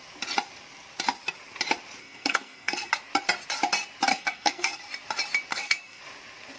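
A metal spoon clinking and scraping against a steel bowl and pan as fried chicken pieces are tipped and pushed into a simmering masala: a quick, irregular run of clinks that stops about five and a half seconds in.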